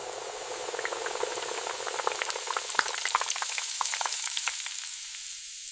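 Hot oil in a deep fryer sizzling steadily around a basket of shrimp and scallops, with dense popping and crackling. The sound grows thinner toward the end.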